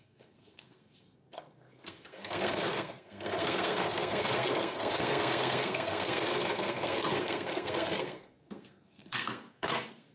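White domestic electric sewing machine stitching a shoulder seam: a short burst about two and a half seconds in, then a steady run of about five seconds that stops, followed by two sharp clicks near the end.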